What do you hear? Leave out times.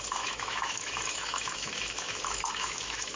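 Hot oil sizzling with a steady crackle as breaded chicken drumettes deep-fry in a small saucepan.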